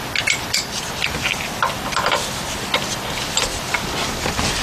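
Hand ratchet wrench clicking in short, irregular ticks and metal clinks as it is worked on the crankshaft pulley bolt.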